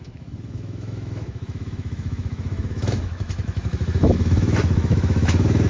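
125cc ATV's single-cylinder engine running on a freshly swapped carburetor, getting steadily louder as the quad rolls up close. A few sharp clicks and a thump come in the second half.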